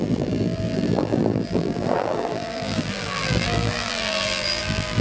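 Small electric motors and propellers of a homemade four-rotor RC model jet buzzing as it flies past, a steady tone that wavers slightly in pitch over a rushing rumble. The sound cuts off suddenly just before the end.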